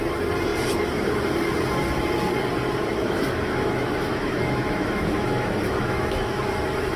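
Steady hum and whir of the cooling fans and air conditioning serving the radio and power equipment in a cell site equipment shelter, with a few faint clicks.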